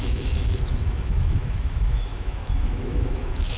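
Wind buffeting a GoPro microphone, a steady low rumble, by the water's edge. Twice, near the start and near the end, a high hiss lasting about a second comes over it.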